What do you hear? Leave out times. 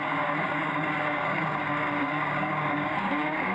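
RC speed boat's motor running at speed, its pitch shifting with the throttle.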